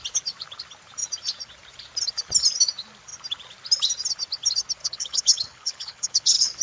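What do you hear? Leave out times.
European goldfinch singing: fast twittering phrases of high chirps and trills, broken by short pauses between phrases.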